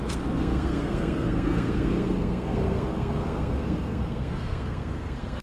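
Steady rumble of vehicle engines and traffic, which cuts off abruptly near the end.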